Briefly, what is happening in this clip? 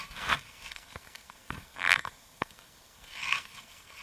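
Snowshoe steps in snow.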